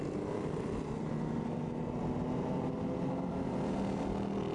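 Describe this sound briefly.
Yamaha dual-sport motorcycle engine running at road speed, its pitch rising and falling with the throttle, over rushing wind noise.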